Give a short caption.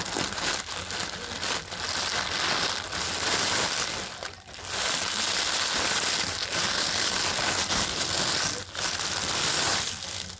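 Plastic packaging crinkling and rustling as it is handled by hand: a courier polybag and a clear plastic packet around a sweater. The rustling comes in uneven bouts.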